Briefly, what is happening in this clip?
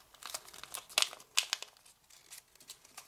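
Kami origami paper crinkling and crackling irregularly as fingers bend and curve a thick, many-layered folded model.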